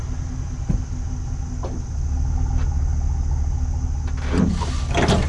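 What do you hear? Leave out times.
Pickup truck engine running as the truck reverses slowly.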